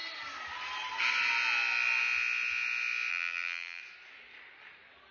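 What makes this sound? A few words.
scoreboard horn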